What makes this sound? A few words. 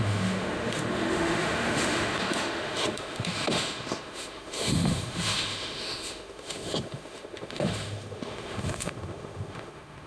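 power steering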